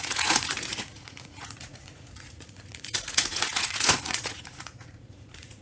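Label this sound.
card pack wrapper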